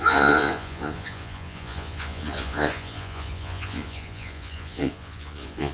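Pen of two-month-old piglets calling: a loud, short squeal just after the start, then scattered short grunts.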